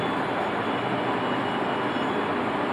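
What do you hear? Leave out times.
Steady, even background rushing noise of the room, holding constant level with no distinct events.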